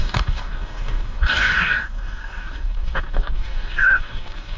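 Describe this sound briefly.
Sea water splashing and sloshing against the hull of a small wooden boat in several bursts, with gurgling while the microphone is under the surface.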